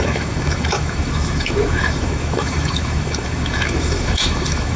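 A person chewing soft candy with closed lips, with a few faint wet mouth clicks and one sharper click about four seconds in.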